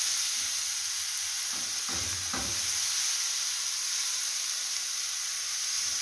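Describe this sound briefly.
Tomatoes and chili frying in a pan.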